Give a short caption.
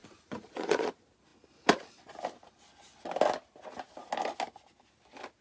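Hard plastic storage box being handled: a series of sharp plastic clicks and knocks, with rustling and shifting sounds between them.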